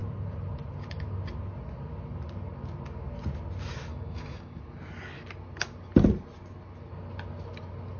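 Light taps and clicks of thin painted wooden slats and a hot glue gun being handled and pressed down on a tabletop, over a low steady hum. About five and a half seconds in come a sharp knock and a heavier thump, the loudest sounds.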